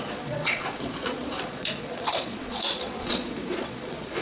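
Close-up crunching of raw cucumber being bitten and chewed: a string of crisp crunches, about two a second, the loudest between two and three seconds in.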